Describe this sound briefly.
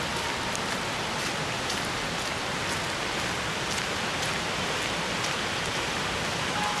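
Steady, even hiss of water, unbroken throughout.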